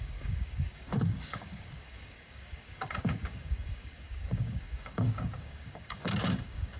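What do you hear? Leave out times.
Irregular knocks and bumps on a wooden dock, with water disturbed as a lost fishing rod is hauled in by a snagged line.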